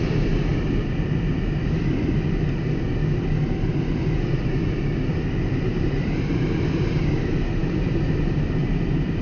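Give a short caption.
Steady rush of air around the cockpit of an unpowered Schleicher Ka 8 glider in flight.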